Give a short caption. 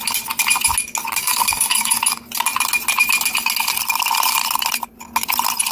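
Metal teaspoon beating instant coffee and sugar against the inside of a ceramic mug.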